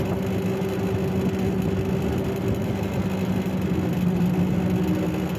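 An engine on a fishing boat runs steadily at an even pitch while a homemade gill net hauler draws in the net.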